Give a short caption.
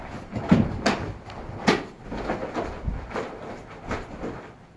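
Irregular sharp slaps and dull thuds from a martial artist's hand strikes and footwork during a solo Kuntao mantis form.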